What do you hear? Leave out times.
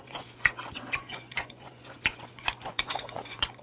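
Close-miked chewing of white whelk meat: many small wet clicking and smacking mouth sounds.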